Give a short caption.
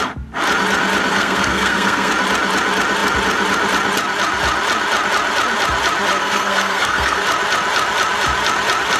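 Mini electric sewing machine running steadily as it stitches through fabric.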